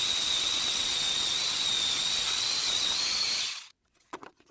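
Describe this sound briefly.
Mitsushi electric angle grinder fitted with a chainsaw converter attachment, its motor running with a high steady whine.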